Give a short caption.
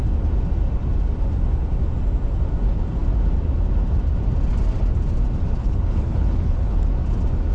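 Car driving, with a steady low rumble of engine and road noise.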